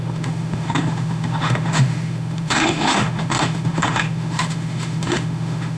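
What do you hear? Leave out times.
Toy cars pushed over ice in a metal baking tray.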